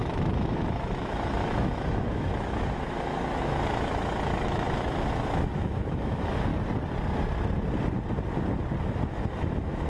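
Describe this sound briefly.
A rental racing kart's engine heard close up from onboard, running hard around a lap. Its note drops and climbs again a few times as it lifts off for corners and accelerates out.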